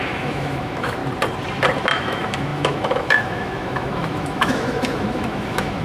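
Several sharp clicks of carom billiard balls striking one another and the cushions, the loudest a little over one and a half seconds in, over the steady background noise of a large hall.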